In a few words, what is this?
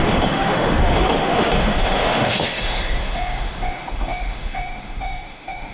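railway crossing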